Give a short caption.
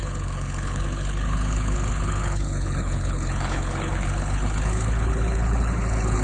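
Case 445CT compact track loader's diesel engine running steadily under work, with a whining tone that wavers up and down in pitch as the machine drives and pushes dirt.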